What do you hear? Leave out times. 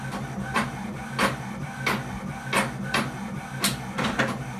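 A 3D printer printing.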